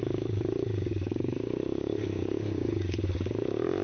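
Small 110 cc pit bike engine running at low revs, with a brief rise and fall in pitch near the end.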